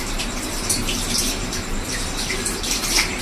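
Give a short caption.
Water running and splashing at a tap or sink: a steady wash of noise with scattered sharp drips and splashes.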